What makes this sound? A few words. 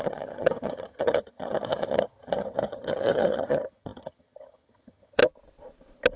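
underwater stream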